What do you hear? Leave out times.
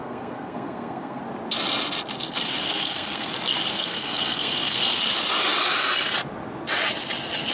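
Fine spray of water hissing onto potting soil and seedlings: a short burst.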